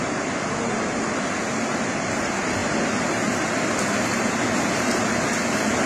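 Steady, even rushing of water, without breaks.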